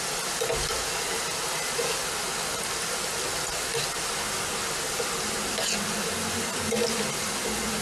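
Moong dal pakodas deep-frying in hot oil, a steady sizzle, with a few sharp clinks as a metal spoon turns them in the pan.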